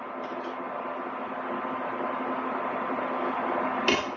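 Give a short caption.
Hot cream sauce bubbling in a skillet on a countertop burner, a steady hiss with a faint hum, while a serving spoon clinks against the pan a few times.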